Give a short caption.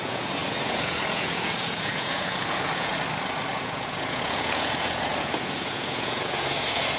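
Small motorbike engine running steadily while riding through traffic, with road and traffic noise around it.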